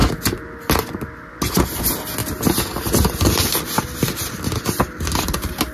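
Canadian polymer banknotes and a laminated plastic cash envelope being handled: irregular crinkly rustling with sharp little clicks as the bills are slid into the envelope.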